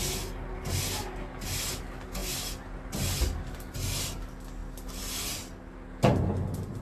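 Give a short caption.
A long-handled tool scraping back and forth across a metal barbecue grill grate, about eight even strokes.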